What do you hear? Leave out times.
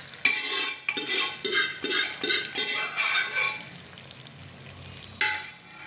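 A spoon stirring cooked toor dal into a sizzling tomato-onion masala in a nonstick frying pan.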